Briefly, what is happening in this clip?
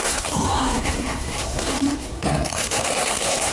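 Clear plastic bag crinkling and rustling as a leaf blower nozzle tube is unwrapped by hand.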